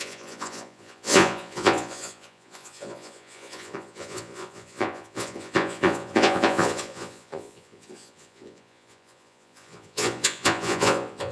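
Gas burners of a Lennox WhisperHeat G20 furnace scraping and clinking against the metal burner box as they are worked loose and pulled out by hand: a string of short rubs and knocks, with a pause of about two seconds near the end.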